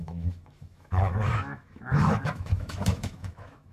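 A dog making sounds while thrashing a rope toy, with a few sharp knocks a little before the end. A person laughs about a second in.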